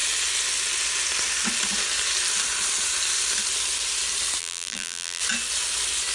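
Boneless chicken thighs sizzling in hot oil in an Instant Pot's stainless steel inner pot on the sauté setting: a steady frying hiss. A few sharp clicks of metal tongs against the meat and pot come as the pieces are turned, two of them close together about four and a half seconds in.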